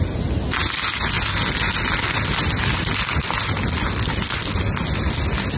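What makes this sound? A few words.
sizzling food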